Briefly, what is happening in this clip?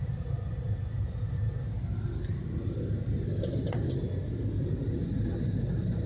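Furnace blower running with a steady low rumble while water trickles through the General power humidifier, its solenoid valve open and feeding water to the drain.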